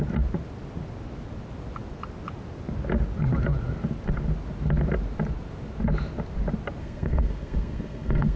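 Footsteps and rustling of people walking through tall grass and brush, with clothing and gear brushing and knocking in irregular steps.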